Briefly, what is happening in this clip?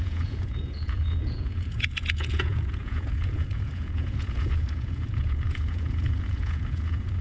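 Wind buffeting the microphone of a camera riding along on a moving bicycle: a steady low rumble.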